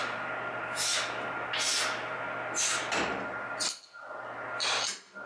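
A man breathing hard and rhythmically, about one breath a second, recovering from an exhausting weight-machine set. A single sharp click about two and a half seconds in as the machine's weight stack is adjusted to lighten the load.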